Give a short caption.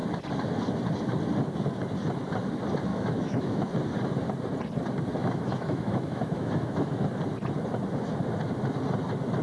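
Freight train of tank wagons rolling past: a steady rumble of wheels on rails, with occasional clicks as the wheels cross rail joints.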